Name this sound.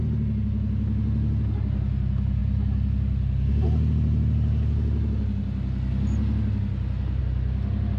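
car engine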